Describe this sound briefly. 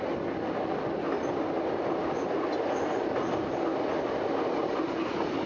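Vintage Kotoden electric railcar running at speed, heard from inside the cab: a steady rumble of wheels on rails with clickety-clack over the track.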